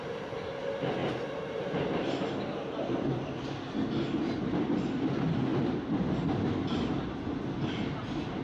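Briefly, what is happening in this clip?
Tokyo Metro Ginza Line 1000 series subway train running through a tunnel, heard from inside the front car. A steady whine sits over the rumble of the wheels.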